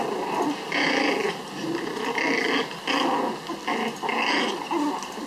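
Pomeranian puppies growling in play as they tug and wrestle, in about five short bursts starting about half a second in.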